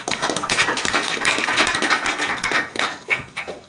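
Audience applauding: many hands clapping in an irregular patter that thins out and fades toward the end.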